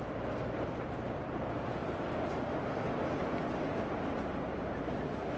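Volvo B9TL double-decker bus's rear-mounted six-cylinder diesel engine running steadily at cruising speed, heard from inside the cabin together with road and body noise.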